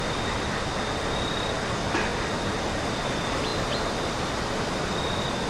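Outdoor ambience: a steady background hiss with a faint, thin, high insect trill that comes and goes, and a couple of faint short chirps.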